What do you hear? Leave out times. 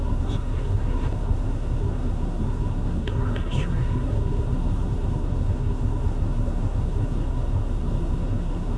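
Steady low hum inside a car cabin.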